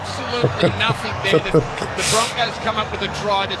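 A rugby league television commentator talking, well below the level of the nearby talk, over a low steady background of crowd noise, with a brief rush of noise a little over two seconds in.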